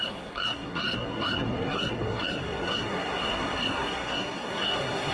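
Birds chirping in quick short calls, about two a second, over a steady wash of ocean surf.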